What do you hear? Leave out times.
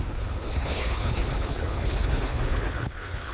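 Surf and wind rumbling on the microphone while a conventional fishing reel is cast: line pays off the spool in a whirring hiss.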